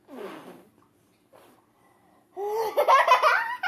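A young child laughing: a short high-pitched burst about a third of a second in, then loud, rapid giggling from about two and a half seconds in.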